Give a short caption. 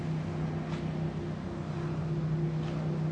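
Several motorboats running fast on a river: a steady engine drone that grows louder through the stretch, with wind noise on the microphone.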